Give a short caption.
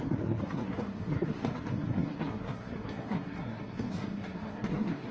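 Carriage of the narrow-gauge Kalka–Shimla toy train running along the track, heard from on board: a steady rumble of wheels on rail with irregular knocking and rattling.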